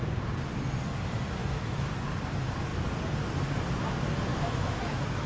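Steady city street traffic: a continuous low hum of passing motorbikes and cars.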